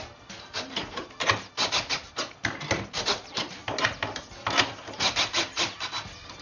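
Cordless drill driving the gearing of an all-steel glue-pulling dent bridge, with uneven clicking and creaking of metal under load as the glued tabs pull the door panel out.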